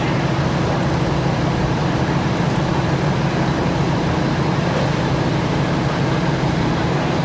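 Steady low rumble and hiss with a low hum, of the kind an engine or traffic makes, and a brief faint high chirp just after the start.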